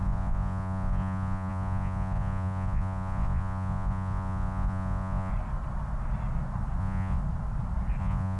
Moorlinse, Berlin Buch - near the pond, ambience
07:19 Moorlinse, Berlin Buch
Deutschland, December 2020